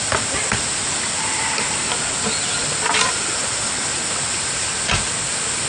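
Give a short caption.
Tool striking wood in irregular runs of sharp knocks with pauses between, typical of chopping or hammering timber during construction. A steady high hiss runs underneath.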